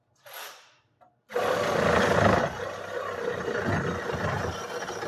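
Cordless reciprocating saw cutting through copper tubing to take off a brass fitting. It starts abruptly about one and a half seconds in and then runs steadily.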